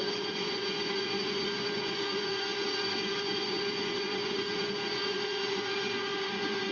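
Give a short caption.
CNC wood router's high-speed spindle running with a steady whine while its engraving bit cuts a relief into wood.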